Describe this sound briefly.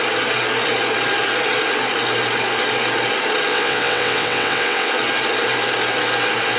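Metal lathe running with its gear train whirring steadily, a cutting tool turning a metal blank held between the chuck and a live center down to the major diameter for a 5/8-18 thread.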